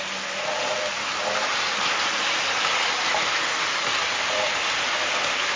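HO scale model train running past on the track, with a steady rolling hiss of wheels on rails that builds over the first second or two, and a single sharp click about three and a half seconds in.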